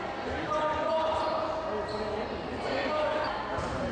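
Players and spectators calling out in an echoing gymnasium, with a few sharp thuds of a volleyball being served and hit.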